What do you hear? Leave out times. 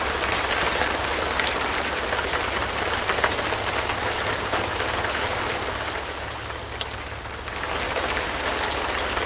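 Steady rain falling, an even hiss with scattered sharp ticks of drops striking close by.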